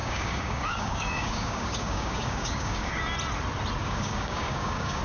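Outdoor ambience: birds chirping and calling in short high notes, including a quick trill about three seconds in, over a steady low rumble.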